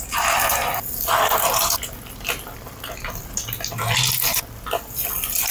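Egg-dipped chicken koftas frying in a pan of oil: a faint sizzle that flares up several times for about a second at a time as each kofta goes into the oil.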